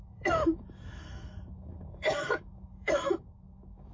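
A woman coughing from blunt smoke: three loud coughs, the last two close together.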